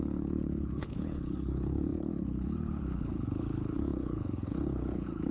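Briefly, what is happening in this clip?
Dirt bike engine running hard on the bike's own camera, its pitch rising and falling with the throttle.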